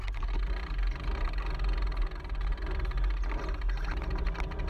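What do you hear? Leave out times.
Wind buffeting the microphone of a GoPro on a moving bicycle: a steady low rumble, with road noise and scattered rattles and ticks from the bike.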